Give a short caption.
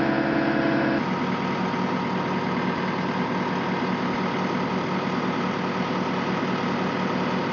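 Diesel engine of a 1992 Vögele Super 1502 asphalt paver running steadily at idle.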